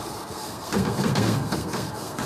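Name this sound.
whiteboard eraser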